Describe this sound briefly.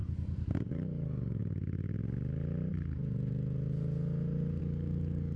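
Yamaha MT-07's parallel-twin engine running under way.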